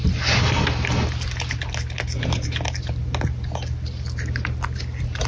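Cat licking Churu puree treat from a small saucer: faint, quick, irregular wet clicks of tongue and mouth.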